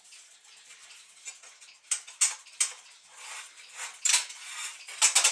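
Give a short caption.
Irregular small metallic clicks and taps of brass clock-movement parts being handled, as the top plate of a Gustav Becker clock movement is fitted onto its pillars, with several louder clusters of clinks.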